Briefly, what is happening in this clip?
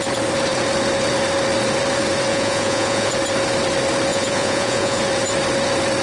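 Metal lathe running at a steady speed with a constant whine, spinning an aluminum bar in its chuck for light trial cuts.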